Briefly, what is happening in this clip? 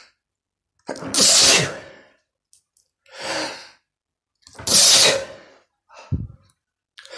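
A man sneezing over and over in a fit.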